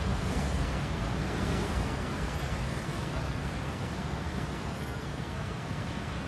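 Steady rumble of city road traffic, a continuous noisy hum with no separate events standing out.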